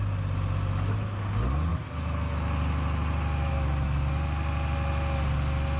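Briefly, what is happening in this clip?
Diesel engine of a grapple skidder running under load while it works logs, its pitch dipping and rising a few times as the throttle is worked.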